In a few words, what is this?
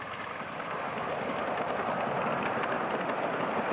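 miniature train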